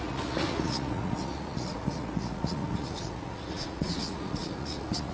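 Marker pen writing on a whiteboard: faint, short, irregular high-pitched strokes as lines are drawn.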